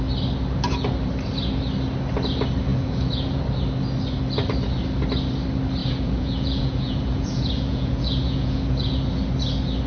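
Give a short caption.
Plastic rice paddle stirring cooked rice in a metal pot, knocking sharply against the pot a few times.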